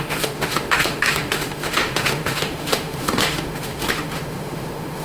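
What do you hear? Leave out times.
A deck of tarot cards being hand-shuffled.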